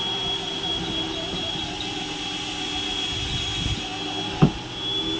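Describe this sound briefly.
Steady mechanical drone of a fishing boat's engine.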